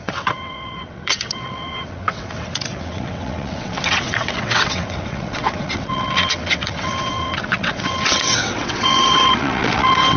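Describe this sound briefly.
Slime portable tyre inflator running with a loud, steady buzz as it pumps up a slowly leaking tyre.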